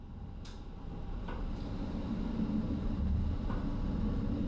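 Kintetsu Hinotori electric express train running through an underground tunnel. The low rumble builds over the first couple of seconds, and a few faint clicks sound above it.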